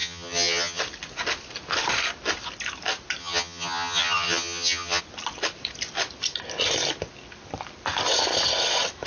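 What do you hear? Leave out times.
Close-up eating sounds: a person chewing and crunching mouthfuls of Korean rice, soup and side dishes, a run of short wet clicks.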